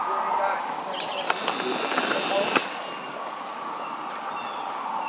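Distant voices of reenactors calling out across the field, with two sharp cracks about a second apart near the middle.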